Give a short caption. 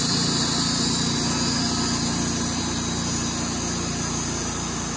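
An engine running steadily.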